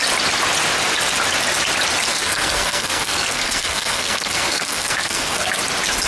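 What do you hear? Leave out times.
Heavy rain falling: a steady hiss with many separate drops pattering.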